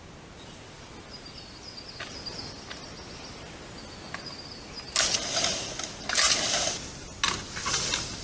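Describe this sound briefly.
Brown bear scraping and knocking at the wooden board that holds the mirror.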